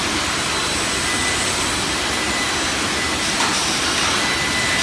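Steady machinery din of a truck-cab sheet-metal shop where industrial robot arms are assembling door panels, with a faint steady high whine over the noise.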